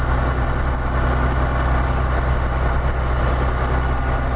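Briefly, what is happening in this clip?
Diesel engine of an East Lancs Lolyne double-decker bus, heard from inside the bus, running at a steady idle with a deep, even hum.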